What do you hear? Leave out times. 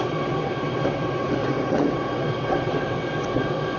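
Plastic air shroud and parts being handled and fitted into an open Dell PowerEdge T560 tower server chassis: a few light clicks and knocks.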